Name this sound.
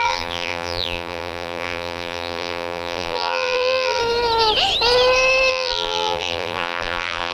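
child crying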